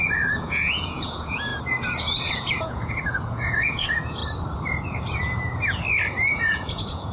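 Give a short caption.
Several small birds chirping and singing continuously, with many short rising and falling calls, over a steady low background hiss.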